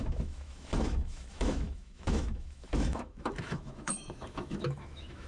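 Heavy blows against the latched tailgate of a Chrysler PT Cruiser, about five in quick succession roughly two seconds apart... then lighter knocks and a sharp metallic click with a brief ring about four seconds in. The door is jammed shut by a failed central lock.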